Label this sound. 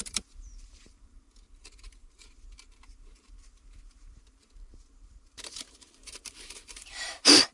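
knife scraping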